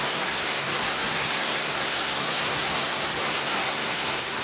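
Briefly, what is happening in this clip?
Waterfall pouring into a pool: a steady, even rush of falling water.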